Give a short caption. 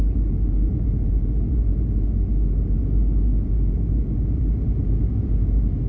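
Steady low rumble inside the passenger cabin of a Boeing 757-200 twinjet descending on approach: engine and airflow noise, with a faint steady tone above it.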